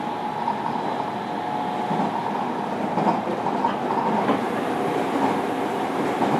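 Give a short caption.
Running sound heard inside a JR Kyushu 305 series electric multiple unit's motor car (MoHa 305-101) travelling at speed: steady rumble of wheels on rail with a steady hum from the running gear and clicks over rail joints.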